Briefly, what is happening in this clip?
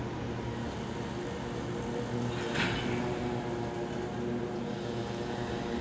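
GE C44-9W diesel locomotive idling up close.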